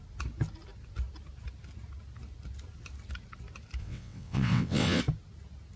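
A small knife blade picks and scrapes at the blue insulation tape on a small ferrite transformer, making faint scattered clicks. About four seconds in there is a loud crackling rip, under a second long, as the tape is peeled and torn away.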